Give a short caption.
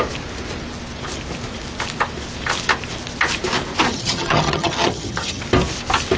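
Screwdriver turning power-supply mounting screws into the steel back panel of a PC case: irregular small metallic clicks and scrapes.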